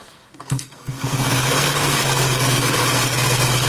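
Adler 189A electric sewing machine starting up about a second in and then running steadily at high speed, stitching with its cam-driven zigzag engaged. A couple of short clicks come just before it starts.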